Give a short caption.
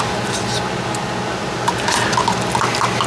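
Metal spoon scraping and clicking against the inside of a tin of tomato paste.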